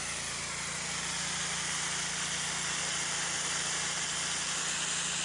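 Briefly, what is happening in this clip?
Carpet-cleaning extraction wand being drawn over carpet under strong vacuum suction, a steady hissing rush of air over a low hum from the extractor.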